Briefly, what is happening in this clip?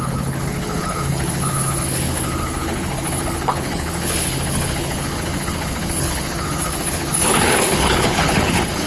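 Garbage truck backing up, its reversing alarm beeping steadily over the idling diesel engine.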